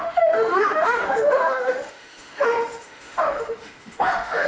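A dog's excited vocalising: a high, wavering whine for about two seconds, then three short yelps a little under a second apart.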